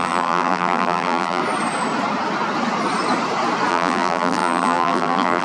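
Steady rushing background noise, with a thin, very high, falling peep repeating about every one and a half seconds.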